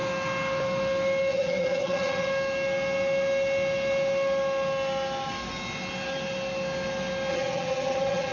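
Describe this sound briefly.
CNC router spindle running and cutting into plywood.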